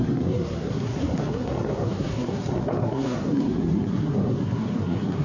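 Small 5 hp outboard motor running at low speed, a steady low rumble, with wind buffeting the microphone.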